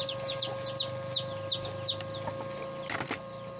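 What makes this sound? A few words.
bird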